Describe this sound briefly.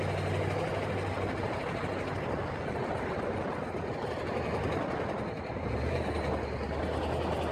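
Front end of a 1996 Jeep Grand Cherokee ZJ making a loud, continuous noise while driving.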